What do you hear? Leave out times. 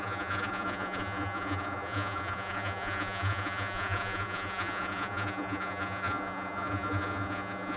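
Electric motor and propeller of a small FPV radio-controlled plane running at a steady cruise throttle, heard from on board as a steady hum of several stacked tones with a hiss over it.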